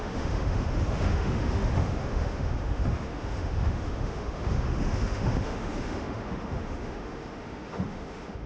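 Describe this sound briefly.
Rushing river rapids heard from a canoe running them: steady churning whitewater with waves splashing against the hull and wind buffeting the microphone.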